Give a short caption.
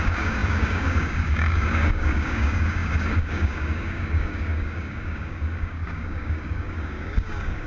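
Stock Honda TRX450R ATV's single-cylinder four-stroke engine running under the rider on a dirt track, the revs rising and falling.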